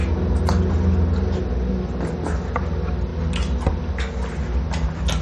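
Close-up mouth sounds of chewing crunchy raw banana stem: scattered small clicks and wet smacks, over a steady low hum.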